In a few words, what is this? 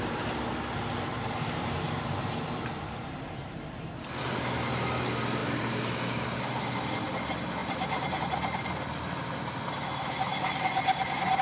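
lathe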